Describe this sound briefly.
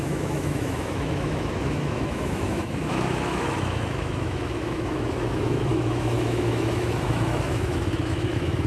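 Congested street traffic: a steady low engine rumble from the large trucks alongside.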